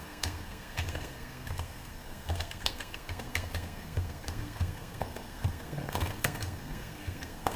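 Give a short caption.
Computer keyboard typing: a run of irregular, quick keystroke clicks as code is edited.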